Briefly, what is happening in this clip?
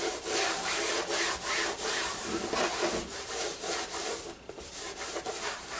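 A cloth rubbed over the surface of a painted stretched canvas in repeated wiping strokes, an irregular scrubbing swish.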